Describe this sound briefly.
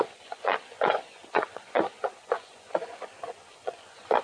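Footsteps and hoof clops from a film soundtrack.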